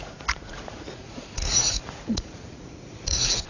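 Fishing reel letting out line twice in short, high ratcheting buzzes as line is pulled off the spool by hand, with a few light clicks from handling the rod.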